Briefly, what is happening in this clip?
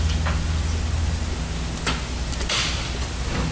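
Scattered light clicks and taps of a brake-line banjo bolt and copper washers being handled and fitted to a brake caliper.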